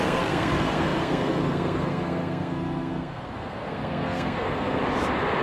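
Sea waves breaking and surf washing up a pebble beach: a steady rush that eases briefly a little past halfway, then swells again toward the end.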